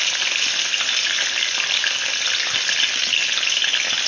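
Onion slices frying in hot oil in an iron kadai: a steady, crackling sizzle, stirred now and then with a metal spatula. It cuts off abruptly at the end.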